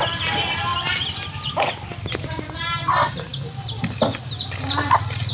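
Birds calling in the background: chicken-like clucks and several short high chirps, over a steady low hum that stops near the end.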